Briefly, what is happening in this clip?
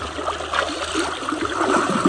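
Water sloshing and splashing with scattered wet slaps and knocks: live eels moving in a shallow, water-filled metal basin, and people wading through a shallow stream.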